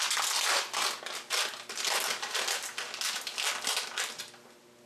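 Plastic packet of Mr. Beer carbonation drops crinkling as it is handled, a dense run of irregular crackles that dies away near the end.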